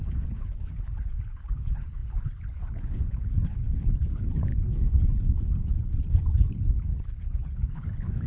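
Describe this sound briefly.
A shallow creek trickling.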